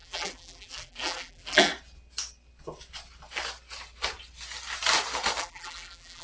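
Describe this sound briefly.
Yellow padded paper mailer being torn and pulled open by hand, with many short crackles and rustles and two longer tearing stretches.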